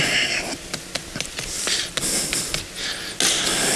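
Light, scattered taps of a small hand tamper compacting damp sand inside a plastic cylinder form, then one sharper knock near the end.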